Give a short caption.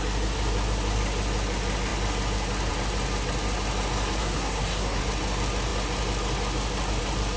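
Supercharged V8 of a 2012 Chevrolet Camaro ZL1 idling steadily with the hood open, heard from the engine bay.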